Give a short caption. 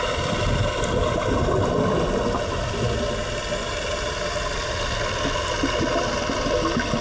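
Underwater sound from a scuba dive.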